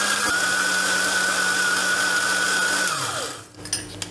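Electric countertop blender running at steady speed, pureeing strawberries with mint leaves, with a constant motor whine. About three seconds in it is switched off and winds down, the whine falling in pitch, followed by two light knocks.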